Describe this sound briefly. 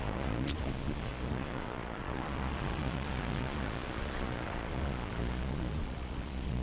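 Ocean surf surging and washing over lava rocks, with wind buffeting the microphone.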